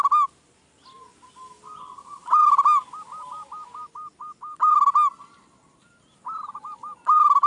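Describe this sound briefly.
Zebra dove (perkutut) cooing.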